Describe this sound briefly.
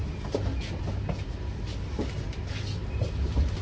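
Inside a Yurikamome rubber-tyred automated train running along its guideway.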